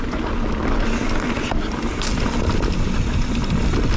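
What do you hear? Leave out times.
Mountain bike riding down a rough dirt trail: a steady rumble of tyres over the ground, with frequent knocks and rattles from the bike throughout.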